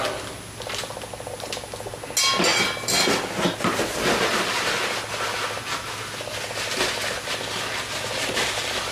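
Crispy deep-fried whole croaker fish crackling as fingers break and pull at its crust and fins: a few sharp cracks about two and a half seconds in, then a long run of fine crackling.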